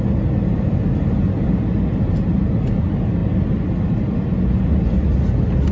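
Steady low rumble of a jet airliner heard from inside the cabin as the plane rolls along the ground, growing a little louder near the end.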